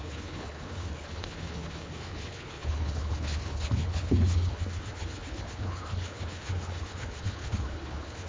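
Cloth rubbing over a vintage Konica L camera's metal body in quick repeated wiping strokes, with a louder knock about halfway through as the camera is handled.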